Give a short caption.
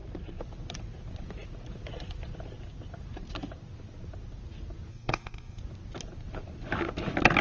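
Plastic gacha capsules and the parts of a handmade cardboard capsule-toy machine clicking and knocking as they are handled.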